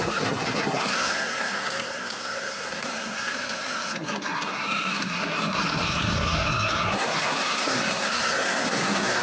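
Grave Digger 24-volt Power Wheels ride-on truck driving, its electric drive motors and gearboxes giving a steady whine over the rumble of its wheels rolling on concrete.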